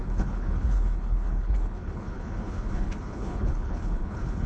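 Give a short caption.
A car driving.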